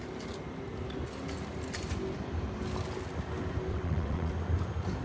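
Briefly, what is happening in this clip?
Steady outdoor city background noise by a canal.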